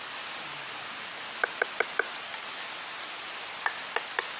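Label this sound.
wood knocking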